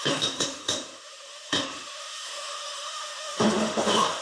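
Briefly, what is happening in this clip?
Browned ground meat sizzling and crackling in a heavy pot.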